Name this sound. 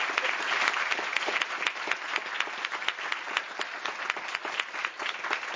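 applause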